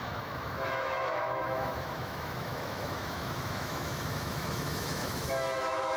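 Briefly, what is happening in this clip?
Horn of a BNSF C44-9W locomotive leading a freight train.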